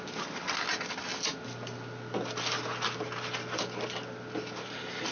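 Scattered sharp clicks and light taps from foam board being handled and a snap-off utility knife being set down on a workbench, over a faint steady hum.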